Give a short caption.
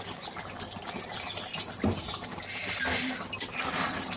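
Prawn and potato curry simmering in a metal kadai: faint bubbling with a few sharp pops.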